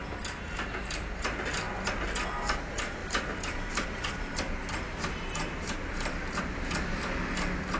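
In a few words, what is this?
hand tools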